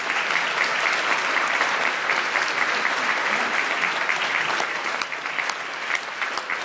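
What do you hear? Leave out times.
Concert-hall audience applauding steadily, many hands clapping at once.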